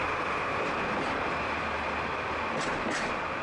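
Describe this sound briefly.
DD51 diesel-hydraulic locomotive with twin V12 diesel engines running loudly as it moves past close by, hauling a Hoki 800 ballast hopper wagon.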